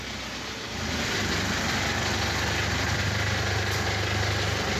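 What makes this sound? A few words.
vehicle engine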